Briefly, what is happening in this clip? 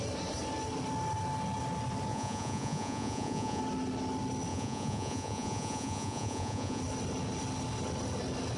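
Mi-24 Hind helicopter heard from inside its cabin: its twin turboshaft engines and rotor running, a loud, steady rush with several steady whines layered over it.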